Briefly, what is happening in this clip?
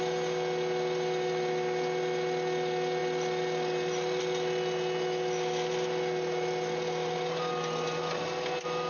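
Cat 289D3 skid steer's diesel engine running steadily, heard from inside the cab.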